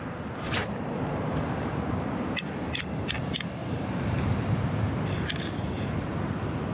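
Steady rumble of road traffic, with a handful of short sharp clicks scattered through, several close together about two to three seconds in.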